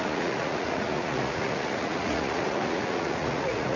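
Steady rush and splashing of water in a swimming pool.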